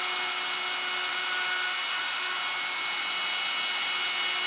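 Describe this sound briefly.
Electric plunge router running at full speed, its bit cutting grooves into a wooden board: a steady high motor whine over the hiss of the cut.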